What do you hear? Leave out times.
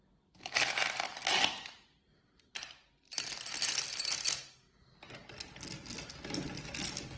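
Hand-cranked metal meat grinder crushing M&M's candies: hard candy shells crack and crunch as the crank turns the auger, with candies clattering against the metal in loud bursts.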